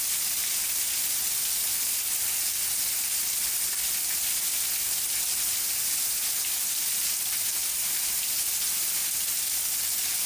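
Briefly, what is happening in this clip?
Heavy rain pouring down on a concrete driveway, lawn and leafy trees: a steady, even hiss.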